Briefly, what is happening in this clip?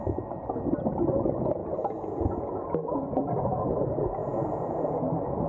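Air bubbles rumbling and gurgling underwater, heard through an underwater camera, uneven and continuous.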